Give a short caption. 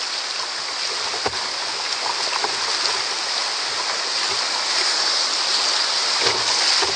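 Flood-high whitewater rapids rushing and splashing against a kayak's bow close to the microphone, with waves breaking over the bow.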